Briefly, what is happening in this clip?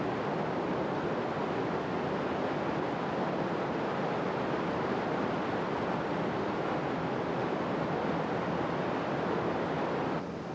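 Steady rushing of a jungle stream and waterfall over rocks.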